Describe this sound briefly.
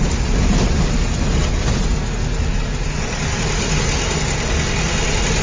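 Bus engine and road noise from inside the cabin, running steadily.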